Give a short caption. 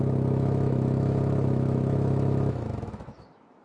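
1986 Mazda RX-7 FC's 13B rotary engine heard at its aftermarket exhaust tip.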